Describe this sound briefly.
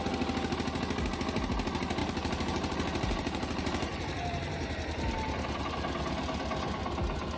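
Tractor diesel engine running steadily with a fast, even chugging.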